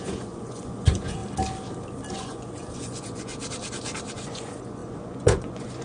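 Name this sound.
hands scrubbing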